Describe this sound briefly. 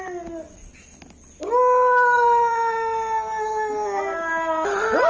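Domestic cats yowling in long drawn-out calls: one falling call, a pause, a long held yowl.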